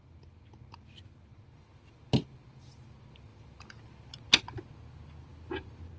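Stylus tapping and clicking on a tablet screen while handwriting notes: a few scattered sharp taps, the two loudest about two and four seconds in, over a low steady hum.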